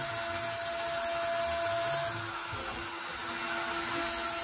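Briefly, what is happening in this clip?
Onefinity CNC router's spindle running at about 18,000 rpm, its single-flute spiral upcut bit milling 3/8-inch cast acrylic: a steady whine over the hiss of the cut.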